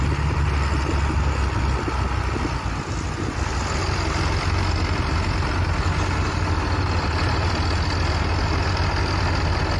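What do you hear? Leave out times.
Heavy tractor diesel engines running steadily under load, with a band of hiss from the working machinery rising and falling over the top.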